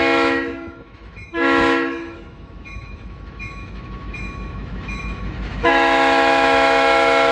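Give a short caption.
EMD GP11 diesel locomotive sounding its multi-note horn for a grade crossing: long, long, short, long, with the last blast held longest. Its diesel engine rumbles louder as it approaches, and a crossing bell rings steadily underneath.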